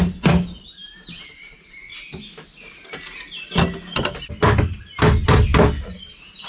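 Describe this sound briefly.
Small birds chirping in the woods, with sharp wooden knocks and thunks from hand-tool work.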